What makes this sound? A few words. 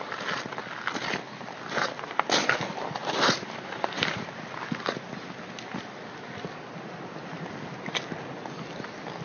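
footsteps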